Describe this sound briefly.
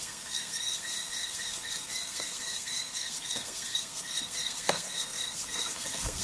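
Common kestrel calling: three long series of rapid, evenly repeated high notes.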